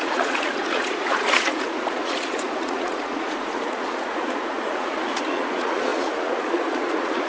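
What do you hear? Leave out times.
Steady rushing of a fast-flowing river current.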